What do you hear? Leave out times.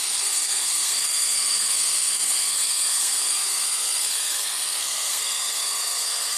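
Electric drill running steadily with a buffing pad polishing a plastic headlight lens, a constant high whine over a hiss.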